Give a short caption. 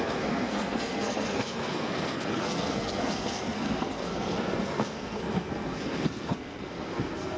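Freight wagons rolling past over the rails: a steady rumble and clatter of steel wheels.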